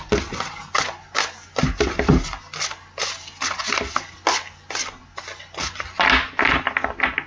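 A deck of tarot cards being shuffled by hand: a quick, irregular run of short soft slaps, about three a second, as the cards drop into one another, with one louder slap about six seconds in.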